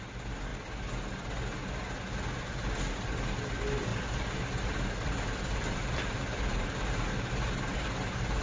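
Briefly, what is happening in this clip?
Steady low mechanical hum, with a few isolated sharp clicks.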